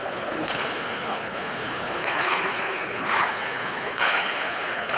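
Ice hockey play: three sharp cracks of sticks and puck striking, over a steady background hiss of the rink.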